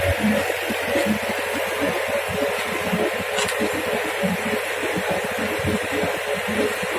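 Tractor-driven clay mixing machine running steadily while it extrudes mixed clay from its outlet onto a heap.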